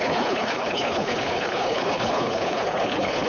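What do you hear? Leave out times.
Ffestiniog Railway narrow-gauge train running along the track, a steady rumble with clicking wheels over the rail joints.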